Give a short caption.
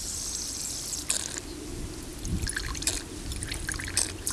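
Liquid fuel squeezed from a plastic bottle into a small spirit (alcohol) burner, trickling and dripping, with scattered light clicks.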